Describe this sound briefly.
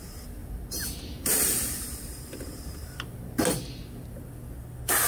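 Pneumatic pop rivet gun setting rivets.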